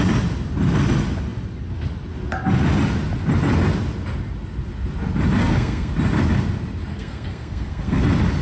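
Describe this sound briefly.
A passing freight train of autorack cars.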